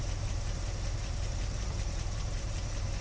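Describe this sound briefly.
1976 Chevy Blazer's engine idling steadily, heard close up from inside the engine bay.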